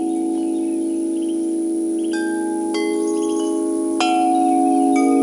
Recorded with a Marantz PMD661 and a pair of DPA 4060s